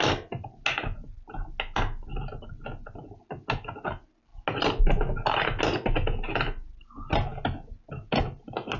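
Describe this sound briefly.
Plastic board-game miniatures being worked out of a tight-fitting plastic insert tray: an irregular run of clicks, knocks and rattles.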